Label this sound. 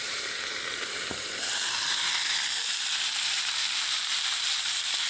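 frying pan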